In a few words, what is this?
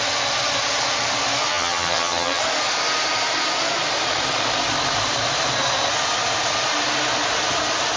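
chainsaw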